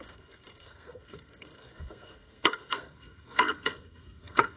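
Vintage Snap-on swivel-head ratchet on extensions working loose a GM oil pressure sensor that is still too tight to turn by hand. There is light clicking at first, then three loud rattles of ratchet clicks about a second apart near the end.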